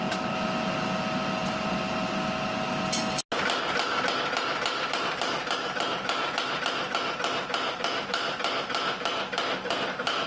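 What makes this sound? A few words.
forging hammer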